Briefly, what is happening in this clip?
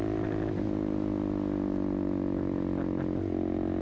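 Motorcycle engine running under way, its note dropping and jumping several times as the throttle and gears change.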